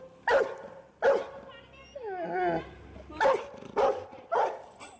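A dog barking in short, sharp barks: two about a second apart, then four in quick succession near the end. A softer, wavering whine comes between them.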